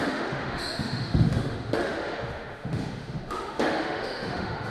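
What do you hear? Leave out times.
Squash rally.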